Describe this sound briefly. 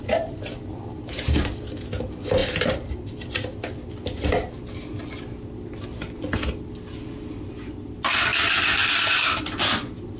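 Plastic lid of a tub of DryDex compound being handled and pressed shut on the tub: a string of irregular plastic clicks and knocks.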